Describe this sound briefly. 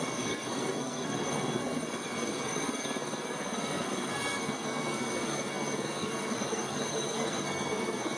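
Helicopter hovering overhead with a load on a long line: steady rotor and turbine noise with a high whine.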